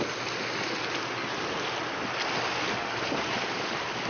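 Small waves washing against a rocky seawall, heard as a steady hiss, with wind on the microphone; a short knock comes right at the start.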